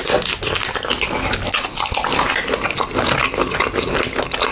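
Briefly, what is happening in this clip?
Mukbang eating sounds: one person biting and chewing soy-sauce-marinated raw shrimp and fried egg, a dense run of quick wet clicks and crunches.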